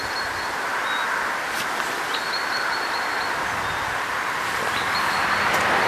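Outdoor ambience: a steady rushing noise, with a thin, high, steady whistle that comes and goes several times.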